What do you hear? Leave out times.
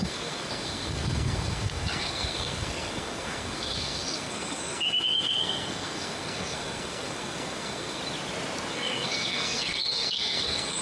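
Wild birds singing and chirping.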